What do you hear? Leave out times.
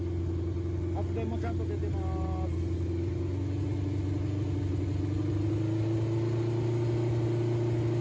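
Honda CB750 K4's air-cooled inline four running steadily.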